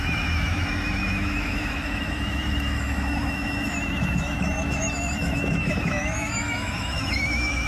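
Battery-powered ride-on toy carriage's electric motor and gearbox whining steadily, the pitch wavering as it drives, over a low rumble.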